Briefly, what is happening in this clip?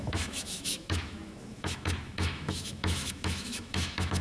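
Chalk writing on a blackboard.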